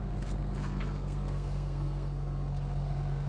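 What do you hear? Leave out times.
Steady low mechanical hum of a large bus, heard from inside its cabin.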